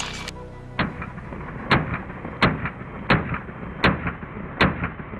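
Semi-automatic pistol fired at a steady pace, about seven shots roughly three-quarters of a second apart. The shots sound dull, with the sharp top cut off.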